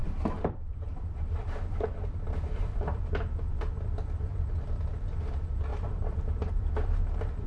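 A cardboard subscription box and its paper packing being handled and opened: scattered taps, clicks and rustles over a steady low hum.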